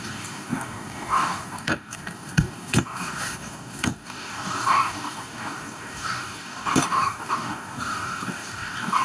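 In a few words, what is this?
cleaver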